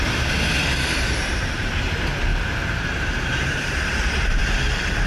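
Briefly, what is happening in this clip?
Road traffic at a busy junction: car, van and truck engines moving past close by, with an engine note gliding up and down a few times as vehicles pull away, heard through a camera's microphone.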